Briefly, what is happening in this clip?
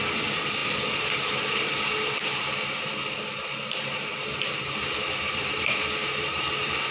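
Electric room fan running with a steady whirring hiss and a very noisy hum.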